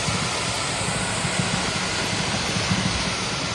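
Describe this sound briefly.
Steam hissing out of the pipe nozzle of a homemade oil-drum boiler. The hiss is loud and steady.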